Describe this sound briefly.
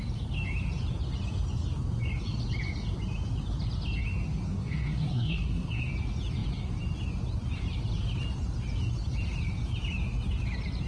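Outdoor backyard ambience.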